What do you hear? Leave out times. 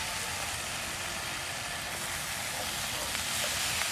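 Food sizzling in oil in a nonstick frying pan as it is stir-fried, with a steady hiss and scattered clicks and scrapes of the spatula against the pan.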